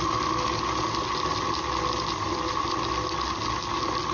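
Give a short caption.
Automatic bead polishing machine running, wooden beads churning against its spinning sandpaper disc in a steady rushing swish with light clicking.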